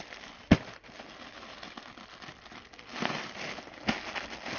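Clear plastic poly packaging crinkling and rustling as a wrapped clothing pack is handled and unwrapped, with a sharp knock about a second in and another near the end.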